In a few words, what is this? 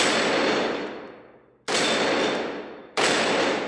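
carbine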